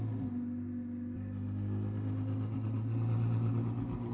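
Ferrari 488 Challenge race car's twin-turbo V8 engine running steadily at low revs as the car creeps into the garage.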